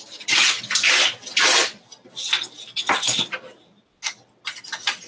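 Paper collage scraps rustling and crinkling as they are handled, in three irregular bursts of crackling noise.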